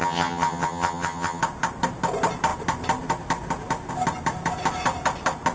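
Street bucket drumming: sticks beating a fast, steady rhythm on upturned plastic buckets, a plastic crate and a metal pan, about six sharp hits a second, each with a short ring.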